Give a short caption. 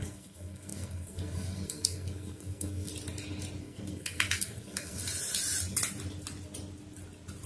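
Fresh lettuce leaf crinkling and rustling as it is folded by hand around rice, with small clicks.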